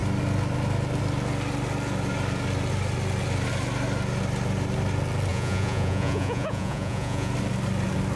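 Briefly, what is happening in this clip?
Poulan Pro riding lawn mower's engine running steadily under load as it cuts tall grass.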